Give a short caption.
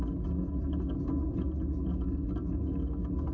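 Steam locomotive Spreewald's wheels and running gear rolling along the track: a loud, steady rumble with a fast scatter of small clicks and clanks.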